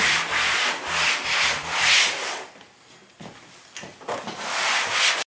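Scrubbing mud off the vinyl skin of an Ally folding canoe by hand: repeated rubbing strokes, about two a second, with a short lull in the middle. The sound cuts off suddenly near the end.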